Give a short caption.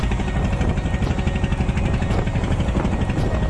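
A fishing boat's engine running steadily under way, with a fast, even throb, over the rush of wind and choppy water.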